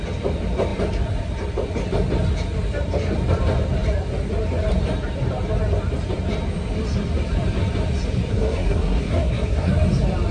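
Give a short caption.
Cabin sound of a narrow-gauge Yokkaichi Asunarou Railway electric train running: a steady rumble of wheels on rail with scattered small clicks and rattles.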